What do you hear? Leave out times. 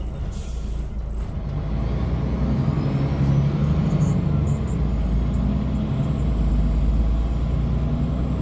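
MAN D2866 diesel engine and ZF 5HP-592 automatic gearbox of a MAN NG313 articulated bus, heard from inside the cabin.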